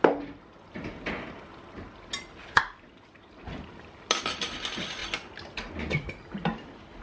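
Kitchen clatter at a stove: scattered sharp clinks and knocks of pots, lids and utensils, the loudest a little under two and a half seconds in. About halfway through comes a second-long hissing, rustling stretch as a bottle of tomato purée is handled and emptied into a stainless steel pot.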